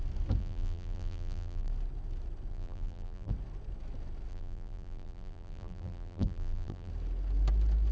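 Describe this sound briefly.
A car driving in the rain: steady road and tyre noise on a wet road.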